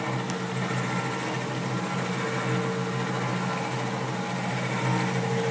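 Automatic shallot-frying machine running: its motor-driven stirring paddle gives a steady hum with a constant whine, over the sizzle of shallots frying in a tank of oil.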